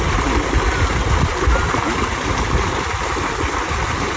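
Steady rush of water pouring from an inlet pipe into a fish pond, with a low rumble underneath.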